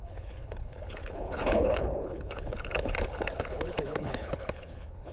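An airsoft player running in gear to cover behind a car: footsteps and equipment rattling, with a steady low rumble of wind and handling on the body-worn camera's microphone. About three seconds in comes a quick run of sharp, irregular clicks and knocks.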